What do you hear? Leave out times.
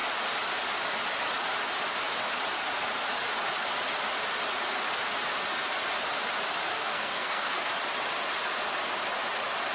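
Kubota ER470 combine harvester running steadily while reaping rice: a loud, unbroken mix of engine, threshing and cutting noise.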